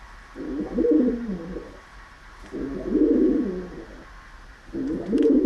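Male pigeon cooing in courtship while mounting a dog's paw: three coo phrases about two seconds apart, each about a second long and dropping in pitch at the end.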